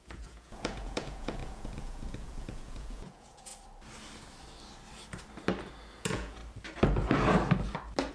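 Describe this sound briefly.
A leather maul striking a metal punch through leather on a rubber punching board.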